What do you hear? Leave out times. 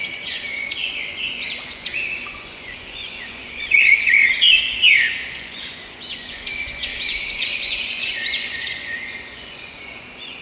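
Small birds chirping.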